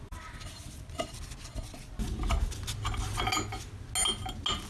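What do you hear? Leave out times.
Rusty cast-iron meat grinder parts being handled during disassembly: the threaded clamp screw is turned and scrapes, with light metal clinks.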